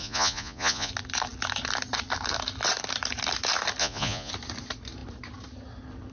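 Foil wrapper of a Pokémon card booster pack crinkling and tearing as it is opened by hand: a dense run of crackles that dies away about four and a half seconds in.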